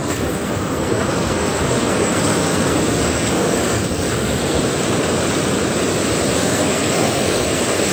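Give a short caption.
Ocean surf breaking and washing up around the wader's feet, a loud steady rush of water with wind buffeting the microphone.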